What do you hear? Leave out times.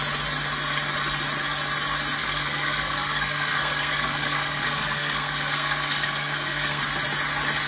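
Electric tilt-head stand mixer running steadily on a low speed, its beater churning thin egg-and-oil batter as flour is gradually added. It makes an even motor hum.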